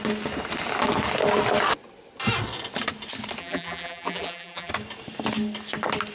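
A car tyre rolling slowly over coloured sticks, crackling and crunching as they break under it. After a short break, the tyre crushes plastic Play-Doh tubs, with sharp cracks and crunches as the plastic splits and flattens.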